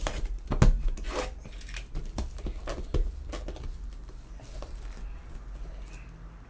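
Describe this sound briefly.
Plastic shrink wrap being torn and crinkled off a sealed trading card box, with scattered sharp taps and rustles as the cardboard box is handled.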